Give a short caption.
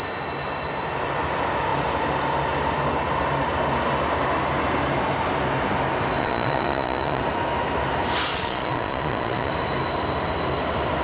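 A train rolling past close by.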